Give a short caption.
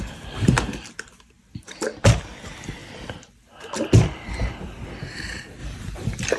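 Plastic drinks bottle flipped and landing on a padded sofa again and again.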